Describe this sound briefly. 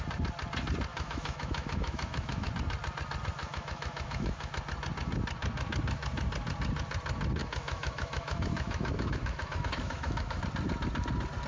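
Hinota HG Gold 155 DI walking tractor's direct-injection diesel engine running under load while it pulls a plow through dry soil.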